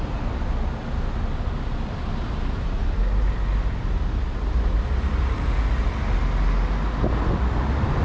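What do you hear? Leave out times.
Car driving along town roads.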